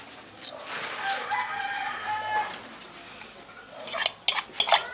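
A rooster crowing once, a single long call of about two seconds. Near the end, a spoon clinks and scrapes against the bowl in a quick run of sharp clicks.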